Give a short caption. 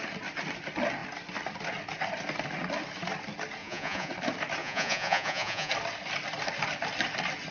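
Wire whisk beating a thin liquid mix of egg, oil, milk, sugar and yeast in a plastic bowl: a fast, steady run of scraping, sloshing strokes against the bowl.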